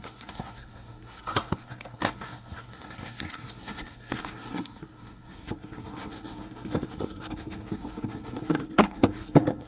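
Cardboard shipping case being opened by hand and the sealed card boxes inside lifted out and stacked: scattered scrapes and knocks of cardboard, with a quick run of sharper knocks near the end as the boxes are set down on one another.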